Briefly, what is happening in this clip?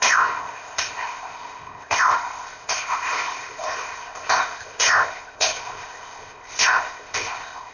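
A cooking utensil scraping and clanking against a frying pan as chicken and potatoes are stirred and turned: a dozen or so irregular strokes, over a faint steady sizzle from the pan.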